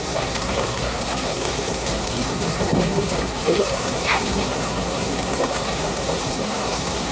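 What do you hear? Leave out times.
Water running, trickling and splashing in an outdoor water play table, a steady pour from its spouts and fountain, with a few brief knocks.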